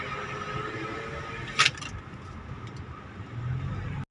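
Steady low rumble of road and engine noise inside a moving car. There is one sharp click a little under two seconds in, and the sound cuts out completely for a moment near the end.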